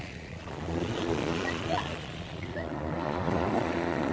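Waves washing on a beach, with wind buffeting the microphone.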